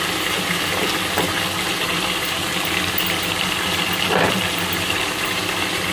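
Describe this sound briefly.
Mutton and cabbage curry sizzling steadily in a pot on the hob while being stirred with a wooden spoon, with a few sharp knocks of the spoon and dishes.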